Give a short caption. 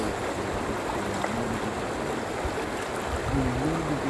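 Steady rush of flowing river water.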